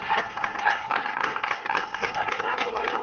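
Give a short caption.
A crowd cheering and shouting in many overlapping voices, with dense clapping that keeps on steadily.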